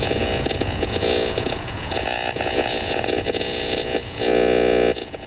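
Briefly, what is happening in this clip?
1961 Telefunken Gavotte 5353 W tube radio being tuned across the dial between stations: buzzing, whining interference and static from its speaker, changing as the knob turns.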